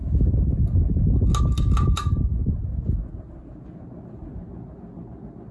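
NuTone Verandah Deluxe ceiling fan running on a floor test with a steady low hum. For the first three seconds or so a much louder low rumble covers it, with four quick sharp clicks with a ringing tone in the middle.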